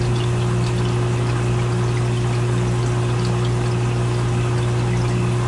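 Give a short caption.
Aquarium filter running: water trickling and splashing steadily over a low, constant hum from the filter motor.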